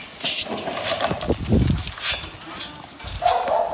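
Dairy sheep milling in a metal pen, with scattered knocks and shuffling, and a sheep bleating with a wavering call in the last half-second or so.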